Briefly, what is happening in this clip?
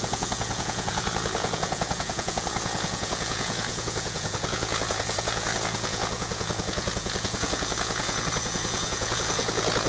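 Firefighting helicopter hovering low while it fills its water bucket.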